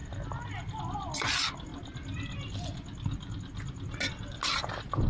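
Metal spoon scraping and clinking against a steel plate while a chopped chickpea, potato and macaroni salad is mixed: a few separate strokes, with quiet gaps between.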